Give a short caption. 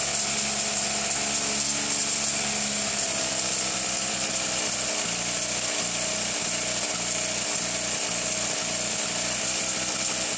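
Fiat 500's 479 cc air-cooled two-cylinder engine running steadily on its first start after a rebuild, pretty rough.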